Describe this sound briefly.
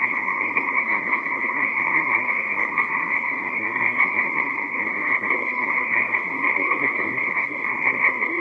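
A dense, unbroken spring breeding chorus of many male Pacific tree frogs, their calls overlapping into one steady din.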